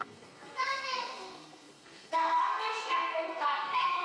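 A young child speaking into a microphone, heard through the hall's speakers, starting a little past halfway after a quieter stretch with a couple of soft clicks and a short voice.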